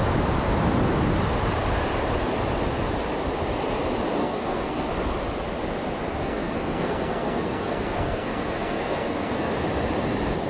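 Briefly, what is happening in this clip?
Steady rushing wash of ocean surf mixed with wind.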